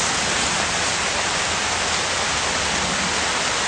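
A steady, even hiss with no distinct events or changes.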